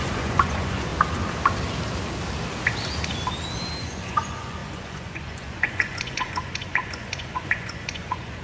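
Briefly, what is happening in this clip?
Steady rain falling on foliage.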